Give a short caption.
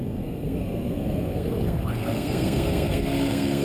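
Hacker A30L brushless electric motor and propeller on a Maxi Swift flying wing, heard on board with wind rushing over the microphone.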